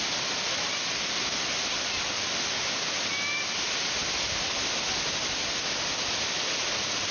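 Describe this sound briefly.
Waterfall with several broad streams plunging into a pool, making a steady, even rush of water with a hissy top.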